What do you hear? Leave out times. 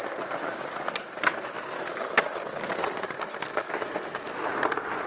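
Skateboard wheels rolling over concrete pavement in a steady rough rumble.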